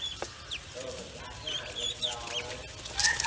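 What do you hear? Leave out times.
A group of Pekin ducklings peeping continuously: many short high peeps overlapping, with a few lower, longer calls mixed in now and then, over a faint steady low rumble.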